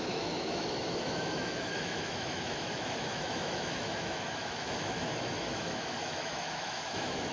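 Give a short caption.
Lockheed Martin F-35 Lightning II's Pratt & Whitney F135 turbofan running at low taxi power: a steady rushing roar with a high whine on top.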